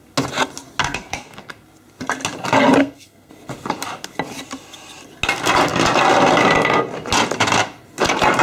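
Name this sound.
plastic toy bricks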